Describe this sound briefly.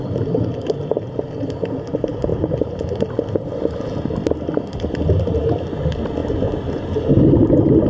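Water bubbling and gurgling, heard as underwater ambience.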